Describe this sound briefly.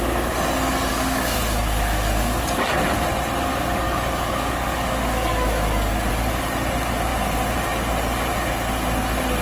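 Diesel engines of heavy earthmoving machinery, an excavator and dump truck, running with a steady low drone.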